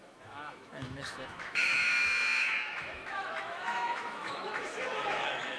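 Gymnasium scoreboard horn sounding once, about one and a half seconds in, a buzz with many overtones lasting just under a second, signalling a substitution. Voices carry on through the hall around it, with a thump about half a second in.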